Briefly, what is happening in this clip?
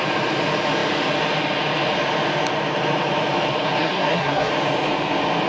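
Jet aircraft engine running steadily.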